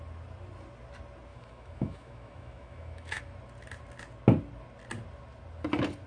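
Scattered sharp clicks and snaps of a plastic prying tool and the Samsung Galaxy S7 Edge's glass back cover as the cover is worked free of its adhesive and separated from the frame. The loudest snap comes a little before four and a half seconds in, and a short cluster of clicks follows about a second and a half later as the loose cover is handled.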